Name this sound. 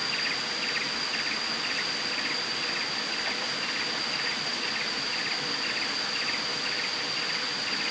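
insect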